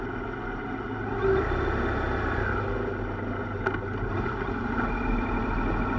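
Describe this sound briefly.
Yamaha Royal Star V4 cruiser motorcycle running steadily at road speed, heard from on the bike.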